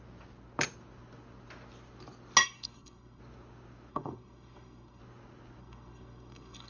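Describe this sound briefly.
A metal spoon clinking against a ceramic plate a few times as bacon bits are spooned on.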